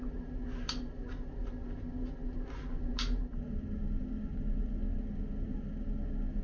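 A steady low hum with a few sharp clicks, the two loudest about half a second in and about three seconds in.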